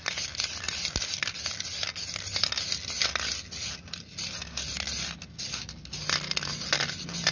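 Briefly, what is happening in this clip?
Aerosol spray paint can hissing in a long run of short bursts with brief breaks between them.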